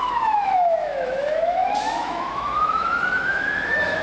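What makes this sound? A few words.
fire engine siren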